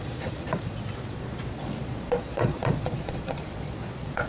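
Cleaver chopping ginger on a wooden cutting board: scattered sharp knocks of the blade on the wood, a quick run of four or five about two seconds in, and a single loud knock near the end.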